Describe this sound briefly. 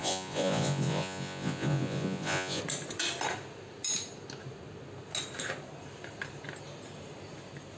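Steel spoons and a fork clinking and scraping against each other and a stainless-steel blender jar while peanut butter is scooped in. The clicks come irregularly.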